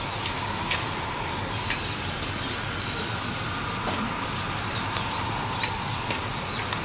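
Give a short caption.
Small birds chirping in short, high calls over a steady outdoor background hiss.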